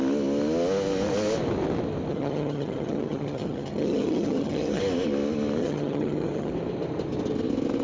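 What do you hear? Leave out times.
Enduro trail bike engine heard from on the bike, revving up and falling back again and again as the throttle is worked along the trail. A few sharp knocks cut through.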